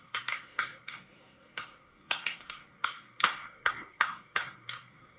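Metal spoon scraping and tapping against a small ceramic bowl while scooping out Dijon mustard: a quick series of short scrapes and clicks, about three a second.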